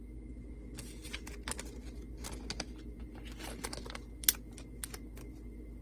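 Small plastic zip-lock bag of small plastic parts being handled: a string of light crinkles and clicks, the sharpest about two-thirds through.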